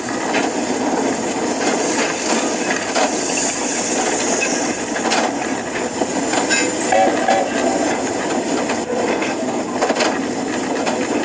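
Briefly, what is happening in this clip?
HO-scale model trains running on track: a steady rolling and whirring noise from the locomotives and wheels on the rails, with scattered clicks.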